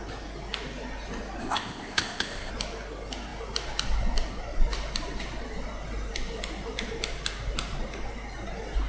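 Irregular clicks and taps of a stylus on a writing tablet as words are handwritten, over a steady low hum.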